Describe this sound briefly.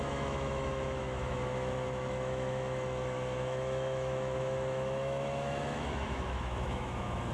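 Snowmobile engine running steadily under load, its pitch dropping and climbing again a few times as the throttle is eased and reopened.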